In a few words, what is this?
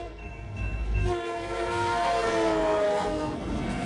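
train horn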